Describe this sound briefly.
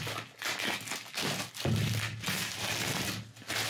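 Packaging on a phone's cardboard retail box being unwrapped.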